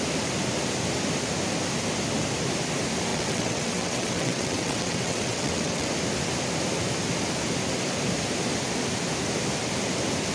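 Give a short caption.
Steady rushing of a shallow river running over rocks, an even noise that does not change.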